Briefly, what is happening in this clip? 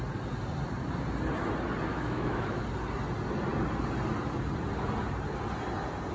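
Jet airliners running on the airport apron and taxiway.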